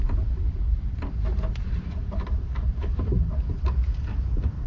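Scattered light clicks and creaks from a hand pressing and rocking a plastic speaker adapter bracket taped and bolted into a bare car door, testing how firmly it holds, over a steady low rumble.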